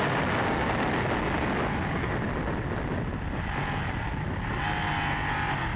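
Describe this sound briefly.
Ducati 1199 Panigale's Superquadro V-twin engine under hard acceleration through several upshifts, its pitch climbing in steps, with wind rush on the onboard microphone growing loudest at top speed.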